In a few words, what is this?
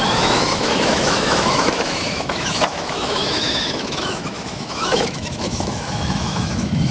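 R/C truck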